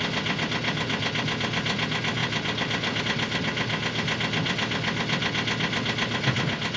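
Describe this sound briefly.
Freshly rebuilt Yanmar small marine diesel running steadily with a fast, even clatter.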